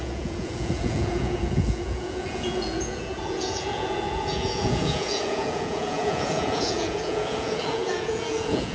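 JR East E217 series electric commuter train departing from the platform, its cars rolling past with a steady hum and the rumble of wheels on the rails.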